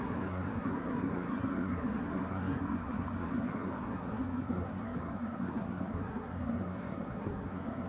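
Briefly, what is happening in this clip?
Irish Rail 29000 class diesel multiple unit running, a steady diesel engine drone with a low hum that holds throughout.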